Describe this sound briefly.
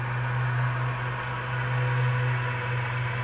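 A steady low hum with an even hiss over it, and a few faint high chirps now and then.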